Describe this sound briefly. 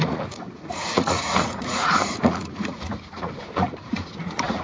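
Water splashing and slapping against the hull of a small plywood Goat Island sailing skiff under way, in short irregular slaps over a steady rush of water.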